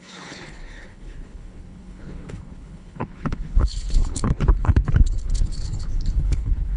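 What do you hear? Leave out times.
Aluminium quickdraws and carabiners on a climbing harness jangling and clinking as the climber takes gear from the harness.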